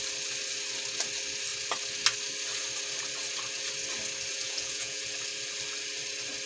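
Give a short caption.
Tomato-sauce stew simmering and sizzling steadily in a nonstick pan as sliced hotdog and raisins are tipped in and stirred with a wooden spoon, with a few light knocks of the spoon and ingredients against the pan.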